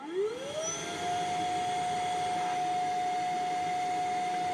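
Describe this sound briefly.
OutdoorMaster Whale electric paddle-board pump with built-in battery.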